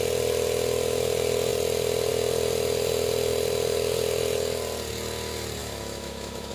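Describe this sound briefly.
Small boat motor running steadily, driving a homemade water pump that is pushing water up a hose.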